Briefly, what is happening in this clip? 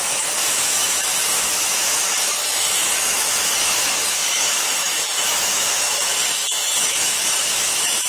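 Handheld plasma cutter cutting through the steel of a backhoe thumb, a loud steady hiss from start to finish.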